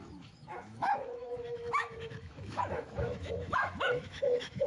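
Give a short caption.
Several dogs barking in short, sharp barks at irregular intervals.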